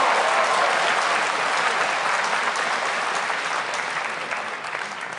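Audience applauding, the clapping slowly fading and dying away near the end, with a few last single claps.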